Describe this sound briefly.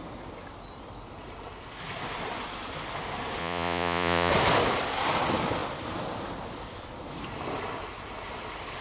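Ocean surf breaking on a shore.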